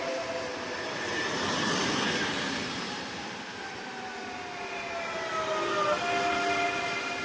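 Double-deck electric multiple unit running past and away. Its traction motors whine in several tones over the noise of wheels on rail. One whine slides slowly down and steps back up about five and a half seconds in.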